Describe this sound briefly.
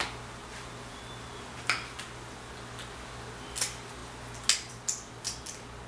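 Kitchen scissors snipping through king crab leg shell and the shell cracking: an irregular run of short sharp clicks and snaps.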